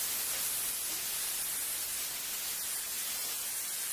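Steady, loud hiss of recording static with no distinct rustles or taps standing out of it.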